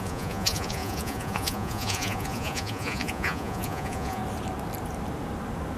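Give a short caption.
A domestic cat chewing and biting at a piece of food.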